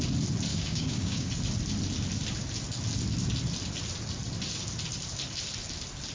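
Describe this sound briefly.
Steady patter of falling rain, with low rumbles that swell and fade a few times.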